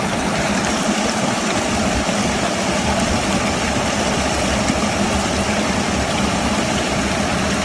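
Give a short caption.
Small mountain creek running over boulders and stones.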